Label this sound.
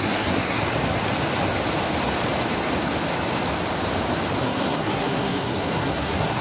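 waterfall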